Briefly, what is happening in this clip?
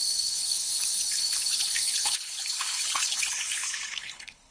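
A bathroom sink tap runs a stream of water into a sink whose drain is clogged, so the water pools instead of draining.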